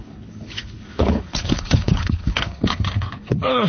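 A rapid run of knocks and clicks as a fishing rod and reel are handled and set down on a bass boat's carpeted deck, followed near the end by a short falling groan from a man getting up.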